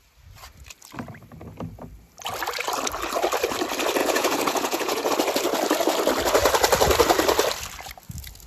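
A hand splashing and churning foamy water in a plastic tub for about five seconds, starting a couple of seconds in and fading near the end. It is preceded by a few light clicks as plastic toy cars are handled in a basin.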